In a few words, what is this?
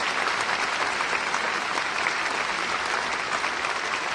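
audience applause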